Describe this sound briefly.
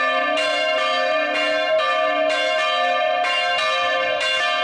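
Full peal (plenum) of the chapel's swinging church bells, all ringing together.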